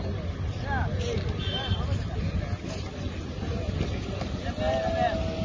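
Indistinct voices of several men talking and calling out, over a steady low rumble; one voice holds a single drawn-out call about four and a half seconds in.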